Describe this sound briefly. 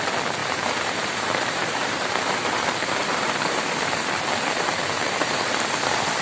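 Heavy rain pouring down steadily.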